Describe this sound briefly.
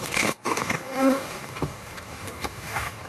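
Honeybees buzzing close to the microphone around an open hive as they come to a fresh sugar, honey and lard feed, with brief passes of individual bees.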